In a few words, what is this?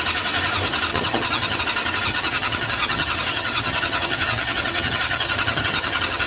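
truck engine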